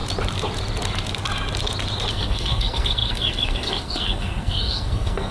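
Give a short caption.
Birds chirping and singing in a high wavering band, with many short, light clicks and taps scattered throughout.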